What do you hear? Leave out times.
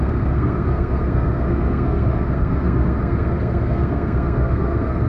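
Diesel switcher locomotive engine idling: a steady, even rumble with a faint hum that does not change.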